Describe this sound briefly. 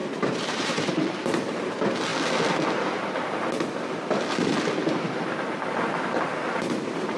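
Fireworks going off all around.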